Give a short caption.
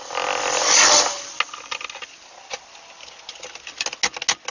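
Workbench assembly of a plywood box: many sharp clicks and knocks of wood pieces and tools being handled, with four hissing, spluttering squirts from a squeezed plastic glue bottle.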